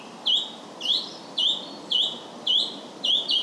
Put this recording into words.
Parque da Lavandeira in Vila Nova de Gaia, recording birds with a Sony M10.